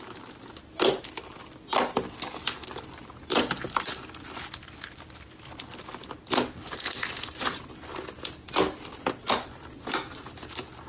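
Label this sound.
chip bag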